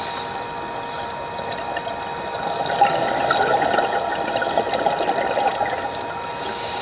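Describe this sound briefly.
Scuba diver's breathing through a regulator, heard underwater.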